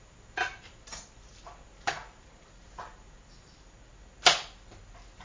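Knife knocking on a cutting board while trimming a slab of pork belly, a handful of sharp, irregularly spaced knocks, the loudest about four and a half seconds in.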